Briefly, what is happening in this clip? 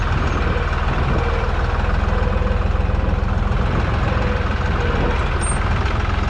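Deutz-Fahr 55F tractor's engine running steadily at working speed while it pulls a cultivator between crop rows, with a constant low rumble and a slightly wavering whine.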